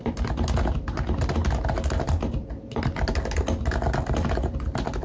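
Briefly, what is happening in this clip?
Continuous fast typing on a Happy Hacking Keyboard Hybrid Type-S, whose silenced Topre switches have sliders and stabilisers lubed with Krytox 205g0. The keystrokes run in a dense stream, with brief pauses several times.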